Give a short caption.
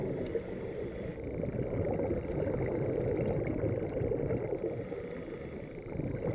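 Underwater scuba breathing through a regulator, heard through the camera's housing.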